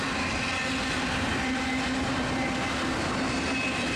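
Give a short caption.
Double-stack container freight cars rolling past on steel rails.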